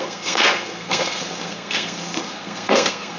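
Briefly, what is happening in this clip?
Objects being handled and moved about: a string of irregular knocks, bangs and rustling.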